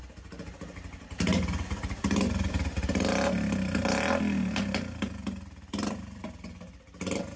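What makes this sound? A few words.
motorcycle exhaust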